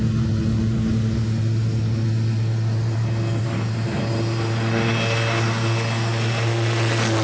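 De Havilland Canada Twin Otter twin-turboprop taking off at full power, its propellers giving a steady droning hum. The engine hiss swells as it comes closer, and about seven seconds in it passes overhead and the pitch drops as it goes by.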